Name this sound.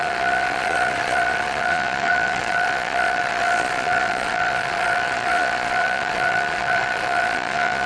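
crossing bell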